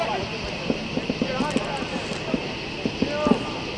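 Field sound of a soccer match: players' faint shouts and calls, with scattered short knocks from kicks of the ball and feet running on the turf.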